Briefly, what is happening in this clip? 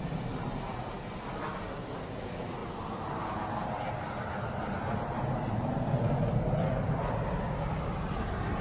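Jet airliner engines running, fading in from silence and growing steadily louder.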